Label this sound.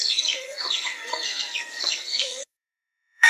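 chicks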